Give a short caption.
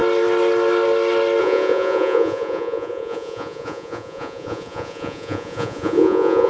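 Boone & Scenic Valley 8419, a Chinese-built JS-class 2-8-2 steam locomotive, sounds its chime whistle in four blasts.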